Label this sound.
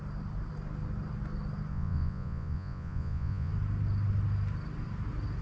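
cricket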